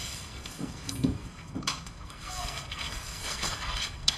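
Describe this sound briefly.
Irregular light clicks and knocks of small hard objects being handled, over a steady hiss.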